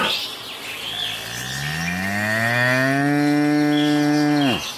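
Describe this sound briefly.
Cow mooing.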